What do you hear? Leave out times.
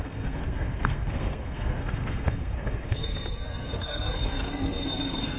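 Mountain bike descending a rocky dirt singletrack: tyres rumbling and crunching over loose rock and dirt, scattered clicks and rattles from the bike, and wind buffeting the microphone.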